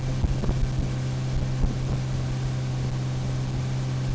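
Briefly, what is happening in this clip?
A 50 HP Mercury CommandThrust (Bigfoot) outboard motor running steadily under way, a constant low drone that holds the same pitch throughout, over rushing water and wind noise, with occasional faint knocks.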